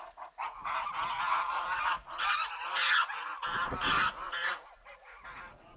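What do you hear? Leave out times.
A flock of domestic white geese honking, many calls overlapping.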